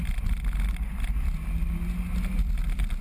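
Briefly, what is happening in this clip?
Rally car driving fast on a gravel road: the engine revs up again and again, over a constant rumble of tyres on loose gravel and wind on the outside-mounted microphone. A few sharp clicks stand out.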